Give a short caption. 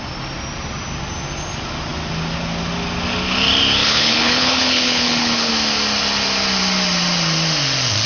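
Oliver super farm pulling tractor's turbocharged diesel engine under full throttle on a pull.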